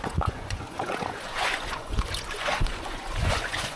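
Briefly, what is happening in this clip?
Stream water splashing and running over a perforated micro hydro intake pipe. Irregular splashes come through as leaves are cleared off it by hand.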